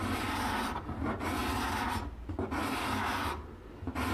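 Hand-held steel cabinet (card) scraper pushed across a wooden board in four scraping strokes of about a second each, with a short extra stroke near the end. Its freshly burnished burr lifts very fine shavings, the sign that the scraper is properly sharpened.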